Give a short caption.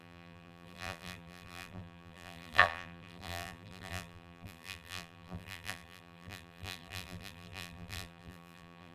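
Metal spoon scraping and scooping the seeds and white pith out of a halved bitter gourd on a wooden cutting board: scattered scrapes and light clicks.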